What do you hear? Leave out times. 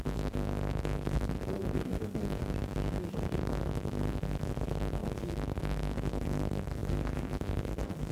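Lakhovsky-type multi-wave oscillator running: a loud, steady electrical buzz, a stack of mains-hum tones under a dense crackle.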